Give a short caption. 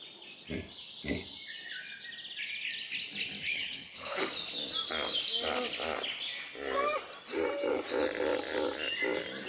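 Several birds singing and calling over one another, with many high chirps and trills and, now and then, lower pulsing calls.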